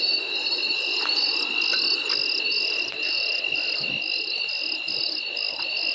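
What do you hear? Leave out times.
Night insects, crickets among them, calling steadily with several at once: a continuous high trill under a pulsing chirp that repeats over and over. A few faint clicks are heard.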